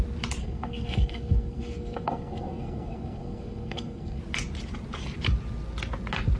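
Paper wrapping being peeled off a coiled braided charging cable: scattered crinkles and sharp little snaps and clicks of paper and cable being handled, the loudest about four and a half seconds in.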